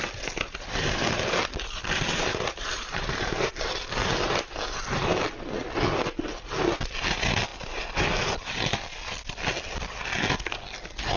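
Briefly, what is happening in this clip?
Freezer frost ice being bitten and chewed close to a clip-on microphone: a dense, unbroken run of crisp crunches and crackles.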